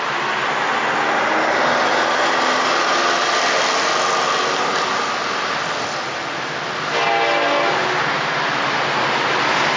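Distant diesel locomotive horn on an approaching Florida East Coast freight train: one short blast, a chord held under a second, about six and a half seconds in, over a steady background rush.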